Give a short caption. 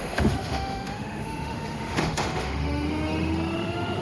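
Peterbilt 320 automated side-loader garbage truck with a natural-gas engine, revving up and down repeatedly as it powers the hydraulic arm to lift, dump and return the carts, and as the truck pulls ahead. Several sharp clunks of the arm and the cans come through the engine sound.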